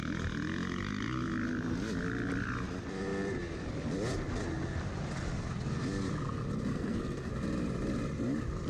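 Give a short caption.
Yamaha 250 two-stroke dirt bike engine under hard riding, heard from on the bike, its pitch repeatedly climbing and dropping back as the rider revs through the gears.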